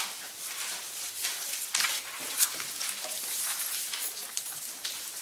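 Rustling and scattered small clicks and knocks from people shifting at their desks and handling papers, picked up by the chamber's desk microphones.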